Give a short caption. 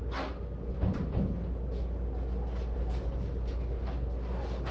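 Taiwan Railway EMU800 electric multiple unit heard from its driver's cab: a steady low running hum with scattered sharp clicks as it rolls over rail joints and points.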